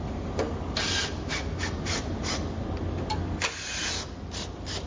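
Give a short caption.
Cordless impact driver with a T40 star bit backing out the screws that hold the plastic grille to the bumper. It makes several short runs.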